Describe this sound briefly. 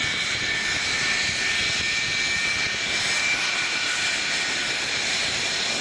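English Electric Lightning jet fighters taxiing, their Rolls-Royce Avon turbojets running at taxi power. The sound is a steady, high, layered whine that drifts slowly in pitch over a continuous rush of jet noise.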